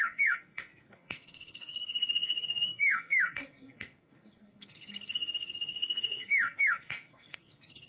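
Common iora singing: a long drawn-out whistle that swells for about a second and a half, then two or three quick falling notes. The phrase repeats every three to four seconds, with sharp clicks between phrases.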